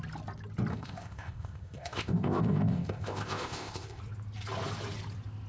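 Water sloshing and splashing in a metal barrel as hands move a large pan about in it, then water pouring off the pan as it is lifted out and streaming back into the barrel.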